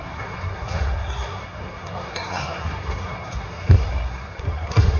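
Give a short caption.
Badminton singles rally on a wooden gym floor: several sharp racket strikes on the shuttlecock, shoes squeaking briefly on the floor, and the thud of footfalls as players lunge and jump.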